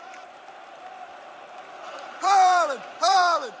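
Low stadium crowd murmur, then a man shouting twice near the end, each a loud call that falls in pitch.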